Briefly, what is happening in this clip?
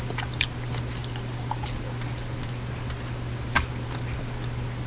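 A few sharp clicks and soft crackles as the shell is peeled off a cooked jumbo shrimp by hand, over a steady low hum.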